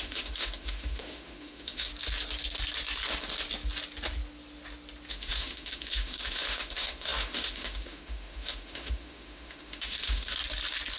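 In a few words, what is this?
card pack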